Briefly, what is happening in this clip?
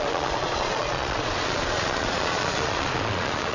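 Freight train cars rolling steadily past on a curve, wheels clattering over the rail joints, with some wheel squeal.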